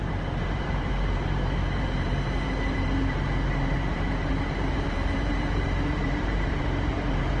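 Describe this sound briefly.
Class 387 Electrostar electric multiple unit pulling away and accelerating past, its traction motors whining in two tones that rise slowly in pitch over a steady running rumble.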